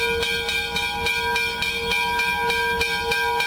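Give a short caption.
A diesel switcher locomotive's bell ringing steadily, stroke after stroke, as the warning that the locomotive is moving. A low engine rumble runs underneath.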